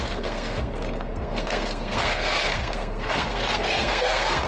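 Parchment paper rustling and crinkling in several short bursts as it is handled by hand.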